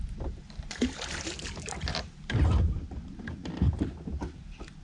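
A small crappie dropped back into the lake with a splash about a second in, followed by a few low thumps on the boat deck as the angler handles the rod.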